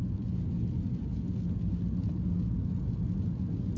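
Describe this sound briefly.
Steady low rumble of a car's engine and tyres, heard from inside the cabin while cruising on a wet road.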